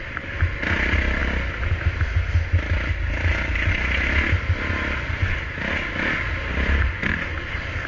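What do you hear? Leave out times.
Off-road motorcycle ridden along a sandy single-track trail, its engine running continuously and swelling and easing off with the throttle.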